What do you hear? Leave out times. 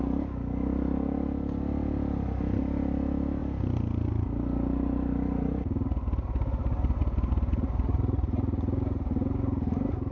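Dirt bike engine running under the rider as it rides a bumpy track, its pitch rising and falling with the throttle, with clatter over the rough ground.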